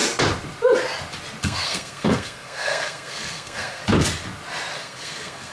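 Thuds of sneakered feet and hands landing on an exercise mat over a wooden floor during sit-thru burpees: several landings spread unevenly, the loudest just after the start and about three and a half seconds in, with a short squeak about half a second in.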